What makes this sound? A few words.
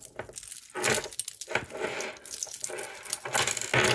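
jewellery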